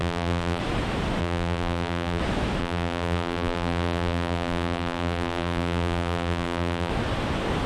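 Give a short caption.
Steady, loud rush of water from Niagara Falls, a continuous even roar with no breaks.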